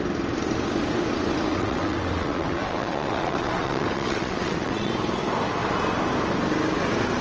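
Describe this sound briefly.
Street traffic passing on a wet road: cars and motorbikes making a continuous wash of engine and tyre noise that swells and eases as vehicles go by.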